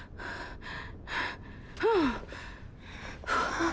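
Young women gasping and panting, a string of short breathy gasps with one brief cry about two seconds in that falls in pitch, as they strain against a strong gust of wind.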